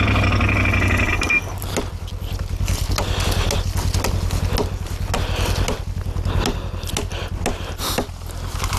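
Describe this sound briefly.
ATV engine running and revving, its pitch rising and falling.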